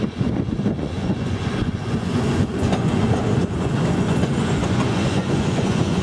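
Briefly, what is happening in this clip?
Class 73 locomotive and Network Rail test coaches passing close by, wheels clattering over the rails and pointwork.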